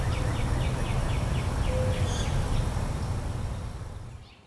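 A small bird calling in a quick series of short, high, downward-slurred notes, about three a second, over a steady outdoor background noise with a low rumble. The calls stop about three seconds in, and the whole background fades out near the end.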